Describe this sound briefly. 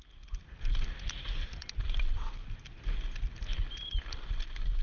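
Specialized Demo downhill mountain bike descending a rocky dirt trail at speed: tyres and suspension clattering and knocking over rocks, with wind rumbling on the camera microphone. A few brief high squeals cut through.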